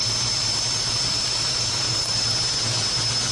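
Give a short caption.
Jet aircraft engines running steadily: a high, even whine over a low hum.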